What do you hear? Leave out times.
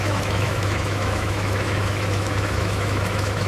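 Rice and stock boiling in a large steel pot, a steady bubbling, over a constant low hum.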